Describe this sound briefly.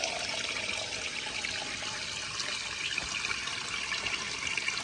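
Small shallow stream trickling and splashing over rocks, a steady watery hiss, with a few faint knocks.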